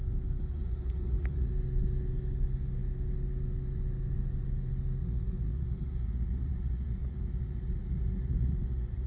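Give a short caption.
Steady low rumble and hum of an idling locomotive.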